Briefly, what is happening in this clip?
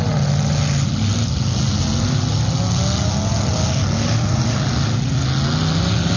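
Demolition derby cars' engines running hard, several at once, their pitch rising and falling over and over as they rev.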